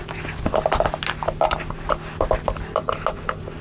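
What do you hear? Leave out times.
Steel tire lever clinking and scraping against a scooter's steel wheel rim as the old tire is pried off: a string of sharp metallic clinks and knocks, some ringing briefly.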